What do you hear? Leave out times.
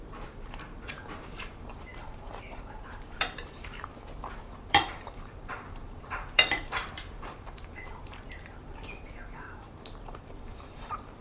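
A woman chewing mouthfuls of squid salad close to a clip-on microphone, with a spoon and fork clinking sharply against the ceramic plate several times.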